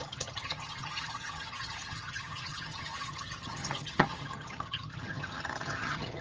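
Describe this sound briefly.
Transmission oil draining from the loosened filter housing of a Volvo I-Shift gearbox, running down in thin streams into a drain pan with a steady trickle and splatter.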